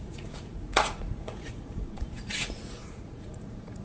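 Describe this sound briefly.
Flip-flop footsteps scuffing and slapping on concrete pavers, irregular.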